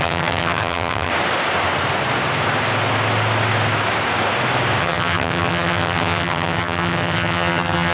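Heavy typhoon rain, a loud, steady rushing hiss, with a low wavering rumble underneath.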